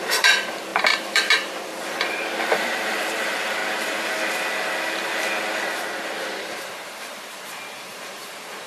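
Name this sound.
kitchenware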